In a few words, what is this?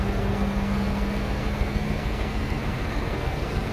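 diesel engine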